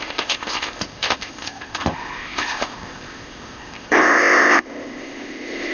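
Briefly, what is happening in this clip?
A VCR's buttons and tape mechanism clicking and clunking as a videotape is set to play.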